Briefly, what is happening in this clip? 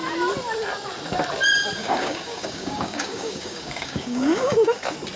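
Indistinct voices of adults and children talking and calling out, with a few sharp knocks.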